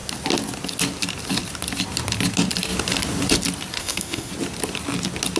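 Irregular small clicks and scrapes of a screwdriver turning the terminal screw of a plastic miniature circuit breaker to clamp a wire, with the breaker's plastic housing creaking in the hand. A few sharper clicks stand out, the loudest about three and a half seconds in.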